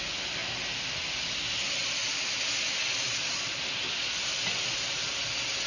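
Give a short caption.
Automatic pancake and spring-roll wrapper machine running.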